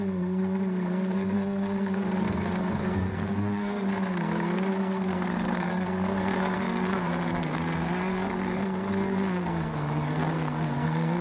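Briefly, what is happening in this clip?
Armattan Rev2 FPV quadcopter's brushless motors and propellers whining in flight, picked up by the camera on board. The pitch rises and falls continually with the throttle.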